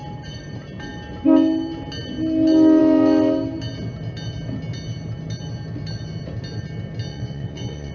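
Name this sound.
train horn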